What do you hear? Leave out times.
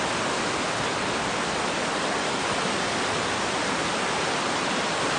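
Fast-flowing river rushing, a steady, unbroken wash of water noise.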